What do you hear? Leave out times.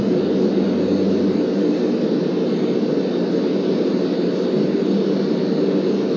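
Tattoo machine running with a steady, even hum as the needle works into the skin.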